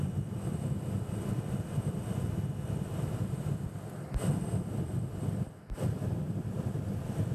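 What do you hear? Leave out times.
Ski plane's engine and propeller droning loudly and steadily, with a faint steady high whine above the drone.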